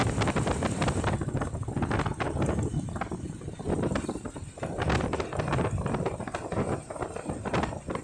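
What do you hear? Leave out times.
Wind buffeting the microphone on a moving motorcycle, a loud rumbling gusty noise, with the motorcycle's engine and road noise underneath.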